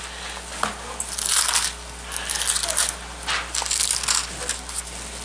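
Pages of a Bible being leafed through: several separate papery rustles as the thin pages are turned, with one sharp click about a second in.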